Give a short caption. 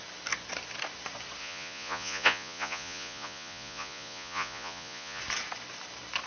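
Paper pages of an album's lyric booklet being turned one after another, rustling and flicking in irregular bursts.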